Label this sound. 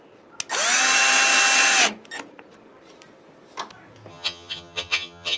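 drill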